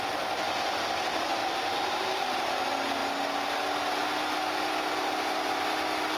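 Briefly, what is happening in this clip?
Monarch 10EE lathe running with its spindle turning: a steady whir from the variable-speed DC drive with a constant whine.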